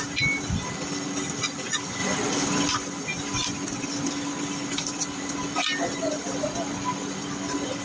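A few sharp, irregular metal clicks and taps as a steel cleaver blade is set and shifted in the jaws of a bench vise, over a faint steady hum.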